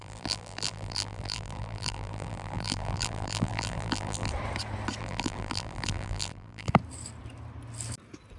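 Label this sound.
knife whittling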